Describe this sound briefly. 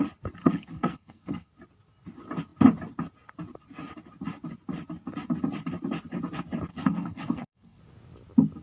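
Long plastic spout being pushed and twisted into the socket of a plastic watering can: repeated scraping and clicking of plastic on plastic.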